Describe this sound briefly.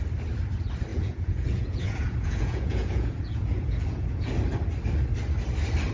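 Freight train of covered wagons rolling past close by: a steady low rumble with rapid clicking and clattering of steel wheels on the rails.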